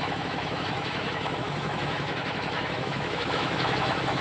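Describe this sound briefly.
Stationary single-cylinder diesel engine running steadily with a fast knocking beat, powering a circular sawmill blade that spins with it.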